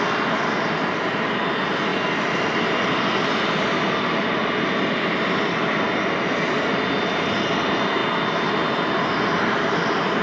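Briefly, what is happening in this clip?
Private jet's turbine running steadily: a loud, even rush with a thin, high, steady whine on top.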